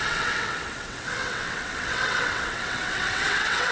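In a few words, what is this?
drone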